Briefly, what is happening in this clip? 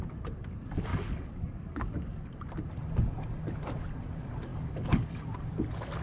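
Wind buffeting the microphone with a steady low rumble.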